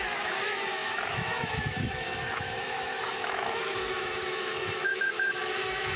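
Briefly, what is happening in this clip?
Parrot Bebop 2 quadcopter's propellers whining steadily as it hovers low.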